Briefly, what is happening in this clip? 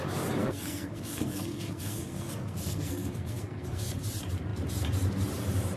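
Cloth rag rubbing finish onto round wooden dowels and rails, a faint soft scrubbing.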